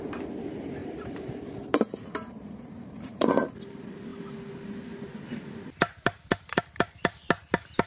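A steady low rumble with a faint hum, broken by a couple of knocks. About five and a half seconds in, a knife starts chopping onion on a wooden stump block: quick, even strokes, about four a second.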